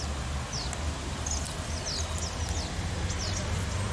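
Small birds chirping, a string of short, high, falling chirps, over a steady low rumble.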